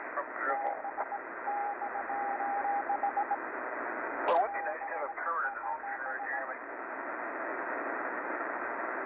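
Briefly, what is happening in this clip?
Shortwave receiver's speaker tuned to 3840 kHz lower sideband.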